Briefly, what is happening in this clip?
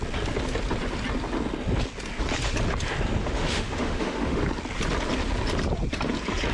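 Wind rushing over the microphone and mountain-bike tyres rolling over a dusty dirt trail at speed, with frequent short clicks and rattles of the bike over bumps.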